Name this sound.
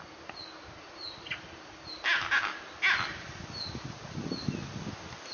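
animal call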